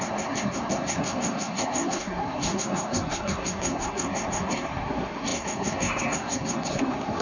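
3D printing pen's filament feed motor clicking faintly as it extrudes plastic, about seven ticks a second, in runs that stop and start again twice. A single sharp knock comes near the end.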